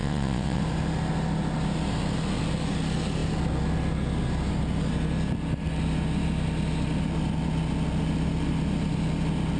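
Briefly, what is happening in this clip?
Diamond DA20 light aircraft's piston engine and propeller running at a steady cruise, heard inside the cockpit as a loud, even drone.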